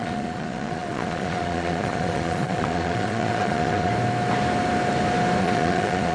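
Steady hum and hiss with a constant high whine, broken by a few faint knocks.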